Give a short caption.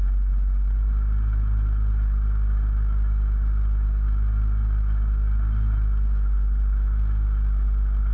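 Rally car's engine idling steadily, heard from inside the stripped, roll-caged cabin.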